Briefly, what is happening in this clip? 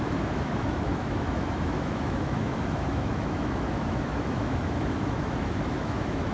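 Blast furnace tap hole being opened.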